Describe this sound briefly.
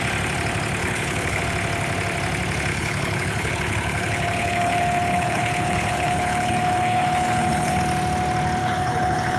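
Boat engine of an abra (Dubai Creek water taxi) running steadily.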